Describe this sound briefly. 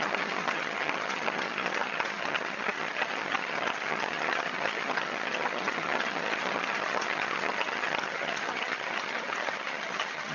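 Theatre audience applauding: sustained, dense clapping at an even level throughout.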